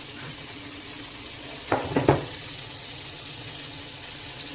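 Flour-coated chicken deep-frying in hot oil in a saucepan: a steady sizzle, with two short louder sounds about one and a half seconds in.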